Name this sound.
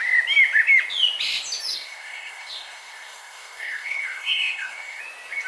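bird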